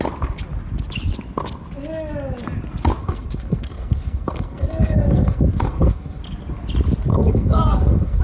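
Tennis rally on a hard court: racket strikes on the ball about every one and a half seconds, back and forth, with short pitched vocal sounds just after several of the hits.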